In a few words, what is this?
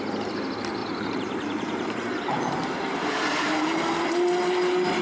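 RC boat motor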